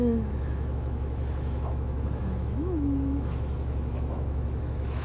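Steady low drone of a city bus's engine and running gear heard from inside the passenger cabin, with a couple of brief wordless vocal sounds, one near the start and a short rising hum about two and a half seconds in.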